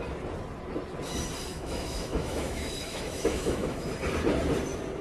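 Metro train car running: a steady rumble of wheels on the rails, with a faint high wheel squeal from about a second in.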